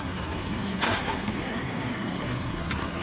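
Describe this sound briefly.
Peterbilt 320 automated side-loader garbage truck running steadily while its hydraulic arm lifts a trash cart, empties it into the hopper and sets it back down. Several sharp bangs of the cart and arm are heard along the way.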